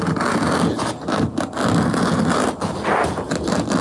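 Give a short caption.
A knife cutting a carpet's edge along a skirting board: continuous scratchy scraping of the blade through the pile and backing, with a couple of brief pauses, as the cut-off strip is pulled away.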